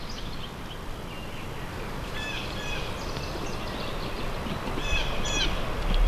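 Turkey yelps in two short series: two notes about two and a half seconds in and three more near the end, over a steady low rumble.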